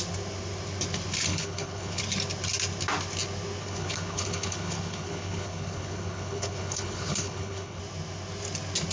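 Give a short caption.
Copper magnet wire being wound by hand through and around a toroidal transformer core: scattered light metallic clicks and ticks in small clusters as the wire is pulled and laid against the winding, over a steady low hum.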